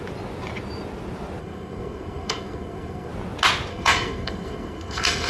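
A plastic piece being pressed and snapped back into a sliding window's sash rail: a few light clicks, then three sharp snaps in the last two seconds as it seats.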